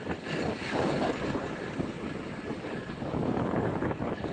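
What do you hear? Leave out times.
Honda motorcycle running steadily at road speed, its engine noise mixed with a dense, fluttering rush of wind over the microphone.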